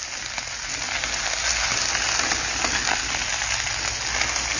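Ribeye steaks and melting butter sizzling on a hot Blackstone flat-top griddle: a steady frying hiss with small crackles, growing a little louder after about a second.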